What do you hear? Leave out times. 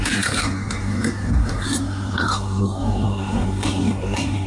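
Metal spatula scrapers tapping and scraping on a frozen ice-cream cold plate as coffee ice cream is spread and pressed into a thin sheet: irregular sharp clicks and scrapes over a steady low hum.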